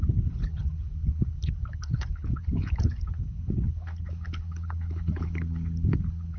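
Kayak paddle strokes splashing and dripping in calm lake water over a low rumble. About four seconds in, a steady low hum joins.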